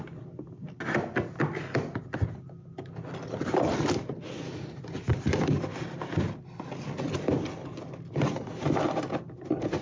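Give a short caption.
Handling of a toy building-block set and its packaging: irregular clicks and knocks of small hard pieces, with stretches of rustling.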